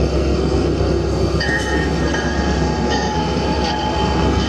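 Pakistan Railways ZCU-30 diesel-electric locomotive running slowly past at close range, its engine a steady low rumble. About one and a half seconds in, the locomotive's bell starts ringing, a ding repeated about every 0.7 s, over a steady high tone.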